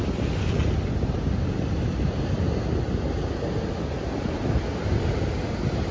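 Sea surf breaking and washing against a boulder breakwater: a steady rushing wash, with wind buffeting the microphone.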